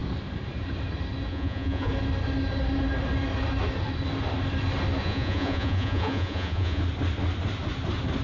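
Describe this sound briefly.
Freight train of covered grain hopper cars rolling past: a steady rumble of steel wheels on rail with rapid, continuous clicking as wheelsets pass over the track, and a steady low hum underneath.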